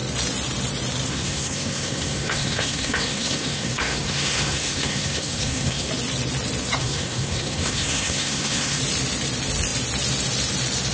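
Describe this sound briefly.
Ground beef patties sizzling steadily as they sear in vegetable oil in a cast-iron skillet over medium-high heat, with a few light clicks of a metal spatula against the pan as the patties are turned.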